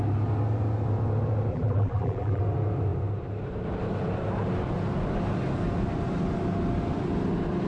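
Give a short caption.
Motorboat engine running with a steady low drone.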